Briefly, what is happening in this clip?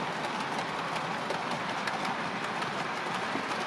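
Model train of about forty wagons, hauled by a Piko Hobby locomotive, rolling along the layout's track. It makes a steady rushing clatter of small wheels on rail, dotted with many faint clicks.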